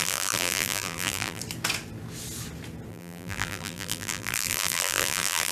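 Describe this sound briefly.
Foil trading-card pack wrappers crinkling and tearing open, with cards being handled.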